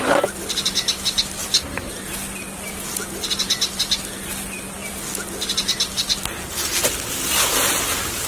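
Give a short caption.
Gloved hands working chicken pieces through flour and crushed cornflakes in steel bowls and trays: soft rustling, ticking and crunching.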